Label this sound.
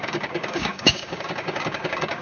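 hit-and-miss engine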